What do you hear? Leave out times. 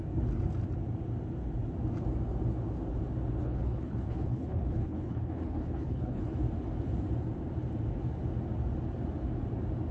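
Vehicle engine and road noise heard from inside the cabin.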